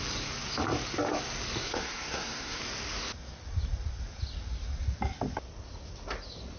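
Vegetables sizzling in a hot ridged grill pan while a wooden spatula stirs and scrapes them, with a couple of louder knocks about a second in. The sizzle cuts off suddenly about halfway, leaving quieter clicks and handling sounds.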